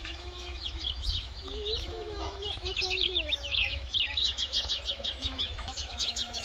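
Many small birds chirping and twittering in quick, overlapping calls, over a steady low rumble, with a few lower wavering calls.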